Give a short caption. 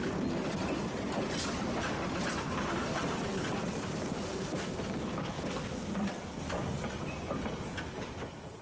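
Wooden passenger coaches rolling past close by, wheels clattering over the rail joints.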